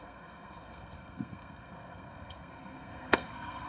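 A single sharp click, about three seconds in, with a softer click about one and a half seconds in, over faint outdoor background.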